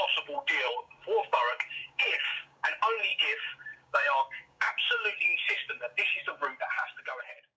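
A man speaking, the speech cutting off suddenly near the end.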